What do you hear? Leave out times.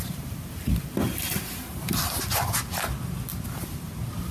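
Soft irregular thumps and scuffs of someone stepping into black rubber clogs on a wooden floor.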